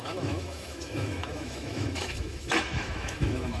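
Shuffling footsteps of a team of costaleros walking on asphalt under a procession float's rehearsal frame, with faint voices around them. One sharp knock comes about two-thirds of the way through.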